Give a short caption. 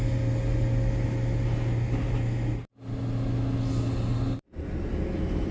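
Ship's deck crane machinery running with a steady, loud mechanical hum as it lifts a pallet of stores aboard.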